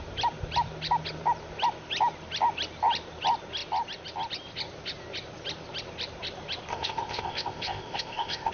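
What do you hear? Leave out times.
Birds calling in the bush.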